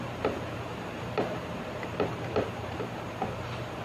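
A person eating by hand makes about six small, sharp clicks at irregular intervals.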